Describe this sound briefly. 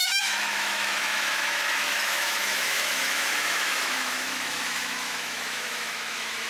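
Heavy goods trucks on a steep hairpin road: diesel engines running.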